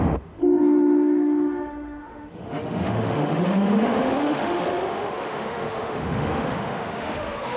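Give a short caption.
Mechanical noise in a crash-test hall.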